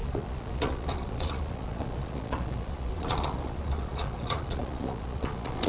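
Small metal washers and nuts clicking lightly as they are picked up off a table and fitted onto the ends of threaded rods, a handful of scattered sharp clicks.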